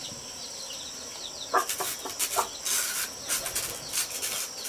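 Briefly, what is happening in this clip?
A cleaver shaving the skin off a purple yam: many short scraping strokes, coming thick and fast through most of it, over a steady high buzz of insects.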